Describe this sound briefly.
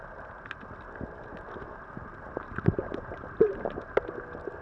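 Muffled underwater sound picked up by a submerged camera: a low hum that swells and fades several times, with scattered faint clicks and crackles.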